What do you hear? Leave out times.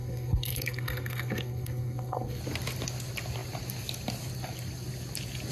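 Eggshells cracking on the rim of a plastic bowl.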